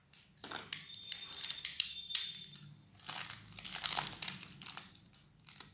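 Small plastic-foil sachet of milk powder crinkling as it is handled and squeezed over a bowl, in several short bouts.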